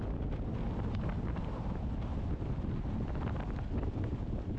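Strong gusting storm wind buffeting the microphone in a loud, continuous rumble. Through it come many quick snaps of the collapsed Nortent Vern 2 tent's fabric flapping in the gusts.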